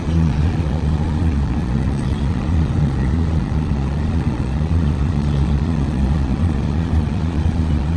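Churning floodwater rushing out of a dam's outlet channel: a steady, low, unbroken rush.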